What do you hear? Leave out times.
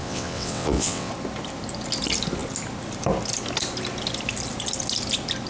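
Chicken broth poured from a carton into a metal roasting pan: faint dripping and splashing.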